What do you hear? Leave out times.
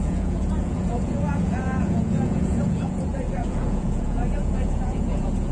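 Buses and road traffic running with a steady low engine rumble, and indistinct voices of people talking now and then.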